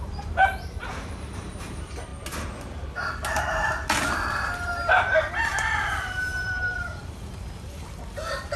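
Roosters crowing, one long crow in the middle and another near the end, with two sharp clicks about a second and about three and a half seconds in.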